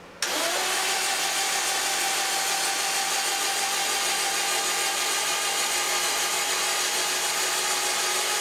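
Starter motor cranking the water-flooded Subaru WRX STI's flat-four engine over without it firing: a steady whine that starts abruptly about half a second in. The engine is being spun on the starter to build full oil pressure after an oil change that flushed water from it.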